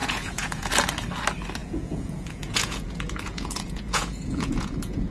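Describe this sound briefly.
Plastic snack wrappers and a paper bag crinkling and rustling as snack packets are taken out and set down on a tray table.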